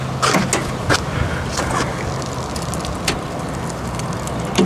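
Car hood being opened by hand: short metallic clicks and knocks from the hood latch and safety catch being released, the hood lifted and set on its prop rod, about six sharp clicks spread over a few seconds above a faint low hum.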